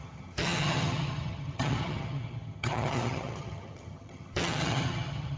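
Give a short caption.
Volleyballs being hit and bouncing on a hardwood gym floor.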